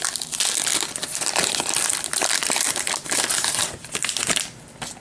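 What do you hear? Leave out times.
Clear plastic wrapper crinkling and crackling as it is pulled open by hand around a pair of baseball card packs.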